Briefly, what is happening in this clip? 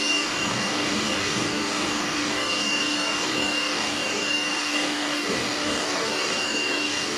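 Kärcher electric pressure washer running steadily as it rinses soap off a motorcycle: the motor and pump give a steady high whine over the hiss of the water jet.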